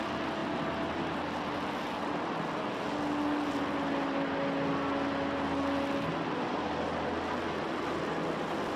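RS-25 liquid-hydrogen/liquid-oxygen rocket engine firing on a test stand: a steady, even roar.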